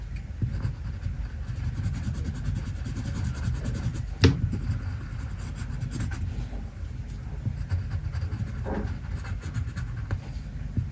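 Wax-core coloured pencil (Leo&Leo Carbon Line) scratching faintly on paper in quick, short colouring strokes, with a single sharper tap about four seconds in.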